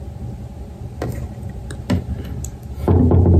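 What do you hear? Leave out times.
A few faint, sharp plastic clicks as small LEGO pieces and minifigure parts are handled and fitted together.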